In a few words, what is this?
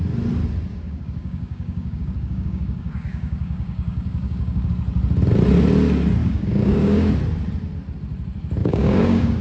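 scooter exhaust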